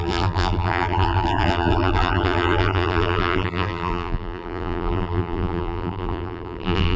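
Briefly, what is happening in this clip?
Mahindra 575 DI tractor's diesel engine running loud and steady under load as its 36-blade rotavator tills the soil, the note easing briefly a couple of times.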